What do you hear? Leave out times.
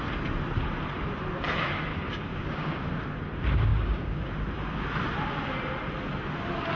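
Ice rink noise during ice hockey play.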